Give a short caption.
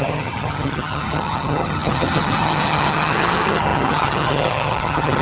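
Interstate highway traffic: tractor-trailers and cars pass with a steady rush of tyre and engine noise, and wind buffets the microphone.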